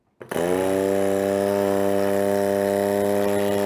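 Old 12-volt rotary-vane car air-horn compressor switching on about half a second in, its pitch rising quickly as it spins up, then running loud and steady: a hum with hiss over it. Its owner calls the result not very satisfying.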